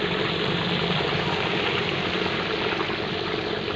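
Food deep-frying in hot oil: a steady, loud sizzling hiss.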